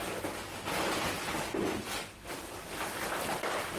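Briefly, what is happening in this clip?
Thin plastic shopping bags rustling and crinkling as groceries are pulled out by hand.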